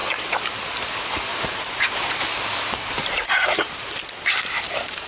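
Sauce and fat dripping from two spit-roasted chickens sizzle on hot embers: a steady hiss with scattered sharp crackles.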